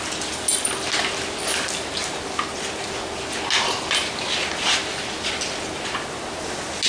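Irregular sharp clicks and scuffles of dogs' claws on a ceramic tile floor as a small puppy and a larger dog play, with the loudest click near the end.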